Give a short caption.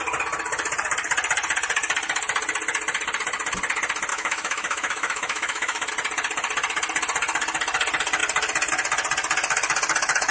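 A steady, low engine-like drone that shifts in level a few times.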